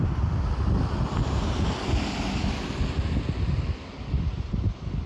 Sound effects > Vehicles
Car going 11
car, drive, engine, outdoor, road, tampere